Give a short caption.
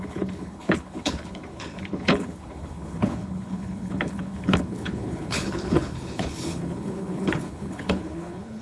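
Wheeled cart rolling and rattling over pavement, with many irregular knocks and clicks over a steady low hum.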